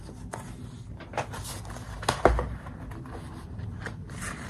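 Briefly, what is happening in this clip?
Paper pages of a picture book being handled and turned: soft rustles and small clicks.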